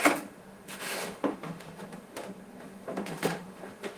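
Handling noise: a few knocks and rubbing as a plastic RC truck is shifted and propped up on a desktop, the loudest knock just after the start.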